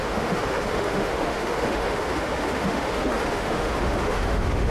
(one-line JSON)
{"title": "Gateshead District, UK - BlackhallMill Bridge DerwentReduxFrankKojayProject 010517 1615", "date": "2017-05-01 16:15:00", "description": "Frank Kojay's \"The Derwent Vale\" is a hand written book and collage work bequested to Gateshead Library Archive with explicit instructions that it never be reprinted - to see the book you have to visit the archive.\nThis project takes inspiration from the places described and illustrated in the book and seeks to map these out using the following methods: revisiting and making audio field recordings, photographs and images using eye tracking technology at these locations along the River Derwent.\n(Project by Ben Freeth and Gateshead Arts Development Team).\nSennheiser 416 shotgun mic and rycote wind shield + H4n recorder", "latitude": "54.91", "longitude": "-1.82", "altitude": "56", "timezone": "Europe/London"}